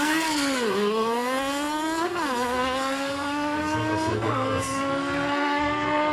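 Sport motorcycle engine revved at the drag-strip start line, then launched and accelerating hard: the pitch climbs through each gear and drops at two upshifts, about two and a half and four and a half seconds in.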